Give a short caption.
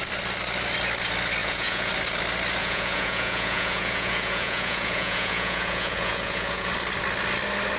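Caterpillar 955H track loader's diesel engine running steadily as the crawler works through brush, with a steady high-pitched whine over the engine note.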